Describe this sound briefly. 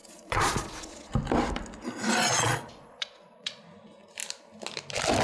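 Nougat studded with almonds and freeze-dried strawberries being handled, pressed and cut, giving a string of sharp cracks and crunches.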